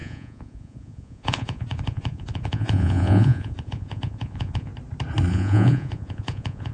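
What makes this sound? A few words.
thermostat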